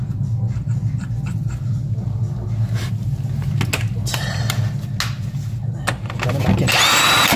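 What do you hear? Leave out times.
Cordless impact wrench run on the crankshaft pulley bolt in three loud bursts.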